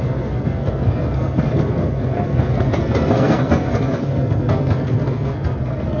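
Ride-on miniature train rolling along its track: a steady low rumble with irregular clicks from the wheels on the rails.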